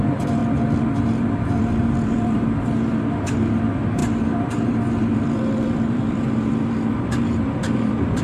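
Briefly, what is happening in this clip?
Steady hum of a small electric motor from a facial treatment machine, its hose-fed handpiece working over the face, with a few faint clicks now and then.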